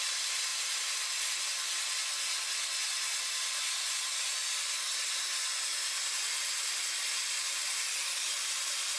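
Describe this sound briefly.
Power tool with a wire brush running against rusty steel, scouring rust off a rear wheel spindle's mounting face so a plate will sit flat.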